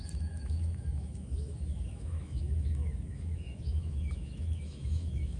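Outdoor ambience: a low, uneven rumble of wind on the microphone, with faint scattered bird chirps.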